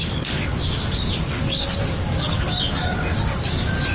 piton st leu, ile de la reunion
14 August 2010, 19:51